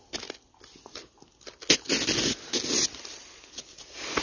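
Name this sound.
dog movement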